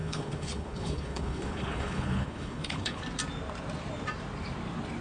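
Scattered sharp clicks and small knocks from hands handling a CRT TV main board and its wiring, over a low steady background rumble.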